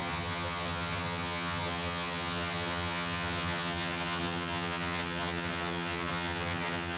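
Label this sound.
waterfall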